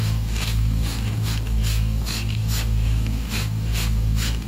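Metal threads scraping as a universal suppressor mount is screwed by hand into the suppressor tube: a run of short scraping strokes, about three a second, over a steady low hum.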